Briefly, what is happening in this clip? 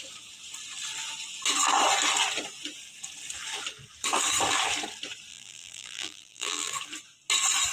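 Basmati rice and chopped vegetables stirred and turned with a spatula in a large steel pot over high heat.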